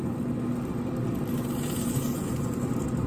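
Pit Boss Austin XL pellet grill running with a steady, even hum from its fan.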